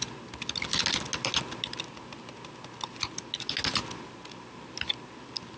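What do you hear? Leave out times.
Typing on a computer keyboard: quick runs of key clicks in bursts, with short pauses between words and phrases.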